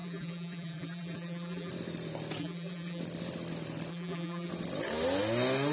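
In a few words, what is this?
brush cutter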